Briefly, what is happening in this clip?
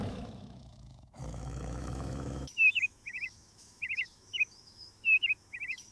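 A run of animal sounds.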